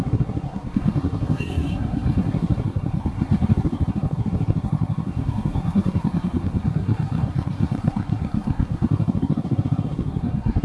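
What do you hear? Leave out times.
Kawasaki motorcycle engine running steadily, a fast even throb of firing pulses.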